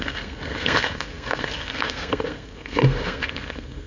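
Footsteps crunching on dry grass and leaf litter: a few irregular steps, with a louder thump about three seconds in.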